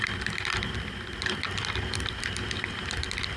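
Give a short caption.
Rain pattering close to the microphone: a dense, irregular run of sharp ticks, with a faint low rumble underneath.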